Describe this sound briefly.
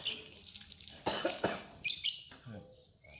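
Water spraying from a garden hose onto caged lovebirds to bathe them, coming in several short, uneven gushes.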